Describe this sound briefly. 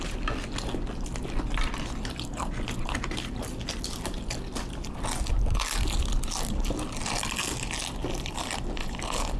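Several people biting and chewing papdi chaat, its crisp fried wafers crunching in quick, irregular crackles.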